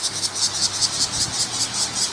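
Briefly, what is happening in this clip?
Cicadas singing: a high-pitched buzz that pulses rapidly and evenly.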